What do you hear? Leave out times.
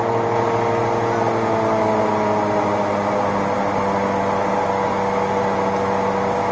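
Simulated aircraft engine drone in a Piper Chieftain flight simulator.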